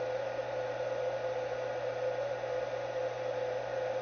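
Steady whooshing of a fan or blower running, with a steady mid tone and a low hum under it.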